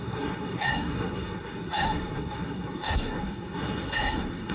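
Light clinks, each with a brief ringing tone, repeating evenly about once a second, with a few softer ones closer together near the end.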